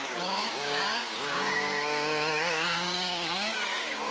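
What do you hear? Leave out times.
Several radio-controlled off-road buggies' small nitro engines racing, revving up and down in quick, overlapping rises and falls as they run laps.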